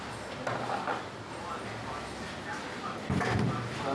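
A few faint clicks of handling, then one short, heavy thump a little over three seconds in: a plastic vacuum flask being put down on a glass-topped table.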